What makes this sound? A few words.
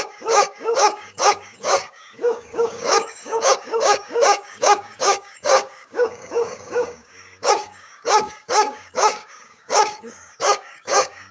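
dog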